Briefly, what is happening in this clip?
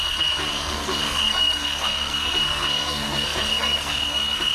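FlyWing FW450 V3 electric RC helicopter hovering low and pirouetting, a steady high-pitched motor whine over the hum of the rotors, with small repeated rises and falls in pitch as it spins.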